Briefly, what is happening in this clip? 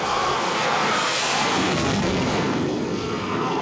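X-47B unmanned jet's turbofan engine at full power during a steam catapult launch off a carrier deck.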